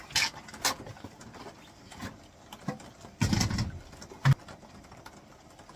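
An empty plastic five-gallon bucket and a plastic crate being set in place, making hollow plastic knocks. There are two light clicks within the first second, a heavier thump about three and a half seconds in, and one sharp knock a second later, the loudest sound.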